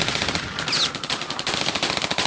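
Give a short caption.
Rapid automatic machine-gun fire in long continuous bursts.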